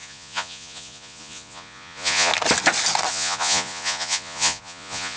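Boiling water poured quietly from an electric kettle into an instant-noodle tub, then the tub's thin plastic lid crackling and clicking loudly as it is pressed shut. A few dull knocks come near the end.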